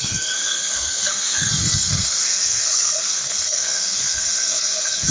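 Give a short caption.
Electric band sawmill running with its blade in a squared timber.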